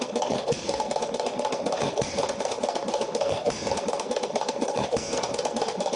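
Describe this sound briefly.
Carlisle & Finch quarter-horsepower hit-and-miss gas engine running: a steady rapid mechanical clatter.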